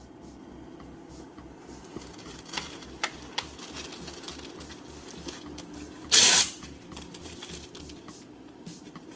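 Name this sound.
velcro strap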